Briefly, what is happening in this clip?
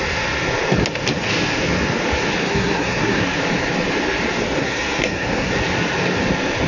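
MSG1300 P4A2C2 wide brush sander running steadily while white-painted panels ride through on its conveyor rollers under the brushes: a dense, even machine noise.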